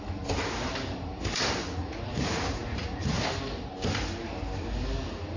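Wide push broom sweeping a dry lime-and-sand mortar mix across a flagstone floor to fill the joints: a gritty scraping stroke about once a second, six strokes in all.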